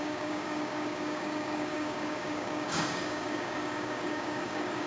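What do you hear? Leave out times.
Kingston HR3000 gap-bed lathe running.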